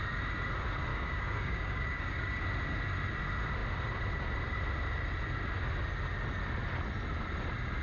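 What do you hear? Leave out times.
Motorcycle engine running steadily while riding along, recorded on board, with a constant low rumble and a pitch that drifts a little up and down.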